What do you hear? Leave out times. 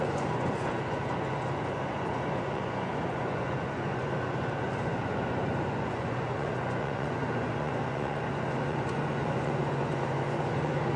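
Interior running sound of a JR Central KiHa 85 series diesel railcar (car KiHa 84) travelling at speed.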